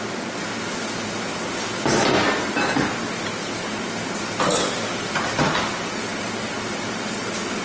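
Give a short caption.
Metal baking trays, bowls and utensils clattering as they are handled and set down on a stainless-steel kitchen bench, in several short bursts with pauses between.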